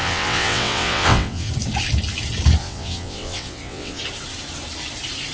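Bathtub shower spraying hard at strong water pressure. About half a second in there is a knock and the spray drops, but water keeps running more quietly: the worn single-handle shower valve does not shut off fully unless it is lined up perfectly, and needs replacing.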